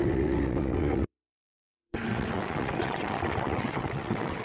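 Speedboat engine running at speed with wind buffeting the microphone. The sound drops out completely for under a second about a second in, then returns as rough wind noise over a steady engine hum.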